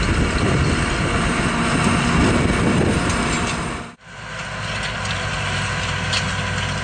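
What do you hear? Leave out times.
New Holland tractor diesel engine running, heard through several clips cut one after another.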